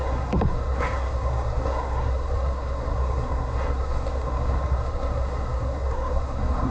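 Computer mouse clicks over a steady low electrical hum: one sharp click about half a second in, then a few fainter ones.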